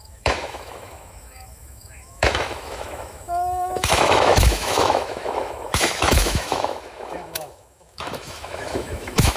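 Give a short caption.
Shotgun fired at clay targets in pairs.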